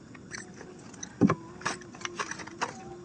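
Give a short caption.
Nylon drift gillnet being hauled aboard a boat and fish picked out of the mesh by hand: rustling and scraping of the net with scattered knocks and taps against the boat.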